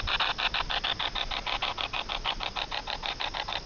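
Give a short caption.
Spirit box app on a smartphone sweeping through its phone speaker.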